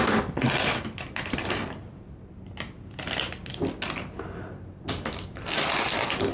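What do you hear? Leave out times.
Crunching of dry chocolate cereal squares being chewed, in irregular bursts of crackly crunches with short pauses between them.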